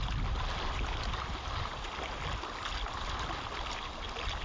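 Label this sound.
wind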